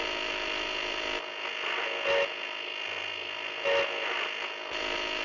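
Spirit box made from a hacked Morphy Richards R184 radio sweeping the AM band: a steady buzzy static with two brief blips of sound, about two and three and a half seconds in. The uploader takes the second blip for a spirit voice saying 'Save John'.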